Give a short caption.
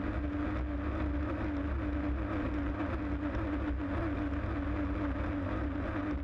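Racing hydroplane's engine running hard at a steady high speed, heard from on board as a loud steady drone over rushing water and wind.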